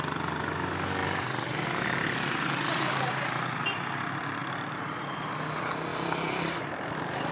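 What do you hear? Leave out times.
Road traffic: vehicle engines running and tyre noise as vehicles pass, with a few brief higher-pitched sounds standing out.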